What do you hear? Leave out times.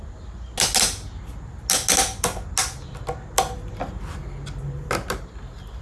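Sharp plastic clicks and clacks as a plastic spring clamp is handled and squeezed onto a freshly glued wooden handle against a cutting board on a workbench.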